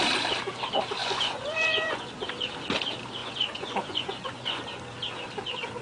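A kitten meows once, about two seconds in, over a steady run of short, high chirping calls from birds.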